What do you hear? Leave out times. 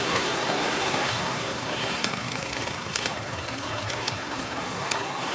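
Steady city road traffic heard from a moving bicycle, with car, motorcycle-tricycle and truck engines and tyre noise close by.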